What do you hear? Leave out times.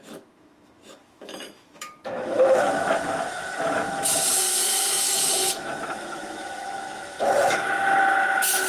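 A hand file scraping in short strokes across the tang of a piece of nickel fret wire.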